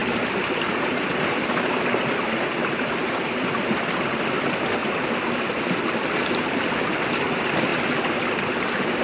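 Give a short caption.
Dry grass rustling faintly as it is pulled by hand.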